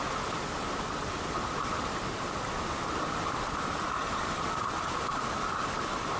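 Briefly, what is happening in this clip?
Steady night-time insect chirring, as of crickets.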